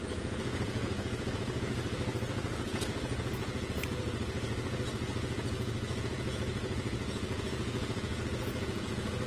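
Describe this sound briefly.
ATV engine running steadily at low revs as the quad creeps downhill over rough, rocky trail, with a few faint clicks and rattles from the machine.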